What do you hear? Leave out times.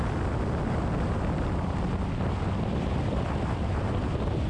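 Steady in-car drone of the twin-turbo Nissan 350Z driving at an even pace, with engine, road and wind noise buffeting the microphone and no revving up or down.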